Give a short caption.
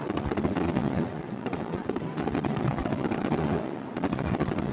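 Aerial fireworks display: shells bursting in quick succession, a dense, unbroken stream of bangs and crackling.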